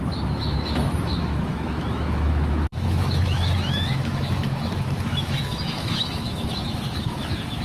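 Small birds chirping and twittering over a low steady rumble, with a brief cut-out about two and a half seconds in.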